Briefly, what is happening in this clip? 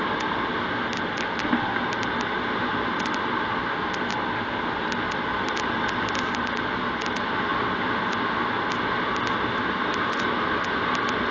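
Steady rush of airflow over a PIK-20B glider's canopy, heard inside the cockpit in flight, with scattered faint ticks.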